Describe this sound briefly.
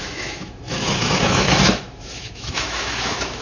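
Cardboard box flaps being pulled open and folded back by hand, with hands sliding over the cardboard.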